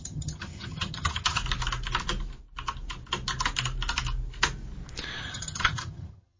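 Typing on a computer keyboard: a quick, irregular run of key clicks with a brief pause partway through.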